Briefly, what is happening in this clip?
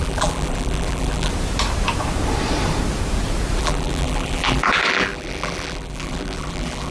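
Light metallic clicks and taps as parts of a tool and cutter grinder's tool-holding setup are handled and adjusted.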